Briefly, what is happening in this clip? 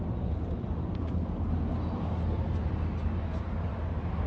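A vehicle engine running at a steady idle close by, a low, even hum with light traffic noise.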